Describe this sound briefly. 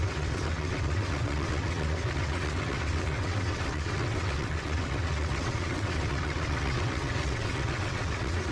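Bowling-alley pinsetter machinery running steadily behind the lanes: a continuous, loud mechanical din with a strong low hum and no distinct pin crashes.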